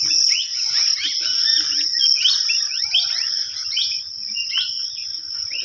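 Insects shrilling steadily on one high pitch, over brushing and rustling of leafy weeds and grass underfoot as a person wades through them; the rustling thins out near the end.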